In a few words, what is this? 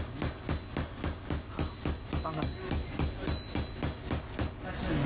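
hammer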